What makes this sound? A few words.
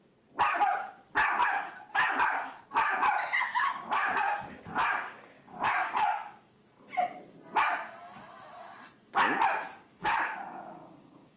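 dog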